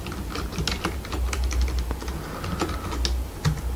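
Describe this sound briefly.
Typing on a computer keyboard.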